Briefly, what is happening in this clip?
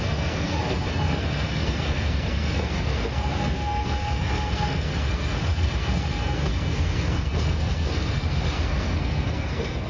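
A freight train's wagons rolling past at close range, wheels running over the track with a steady low rumble and rail clatter.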